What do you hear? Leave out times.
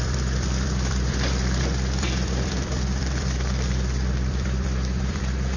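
Kioti DK45SE tractor's diesel engine running steadily at constant speed as the tractor pulls a bush hog along the road, growing slightly fainter as it moves away.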